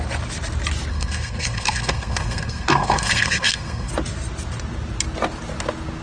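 Hands handling a plastic fuse block housing and wiring harness connectors: faint rubbing and scraping with scattered small plastic clicks, and one sharper click about halfway through.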